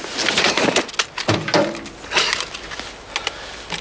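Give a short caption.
Rummaging and rustling through a pack.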